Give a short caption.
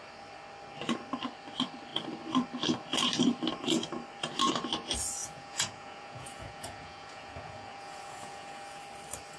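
Aluminium pressure cooker lid being set on the pot and twisted shut: a quick run of metal clatters, scrapes and knocks.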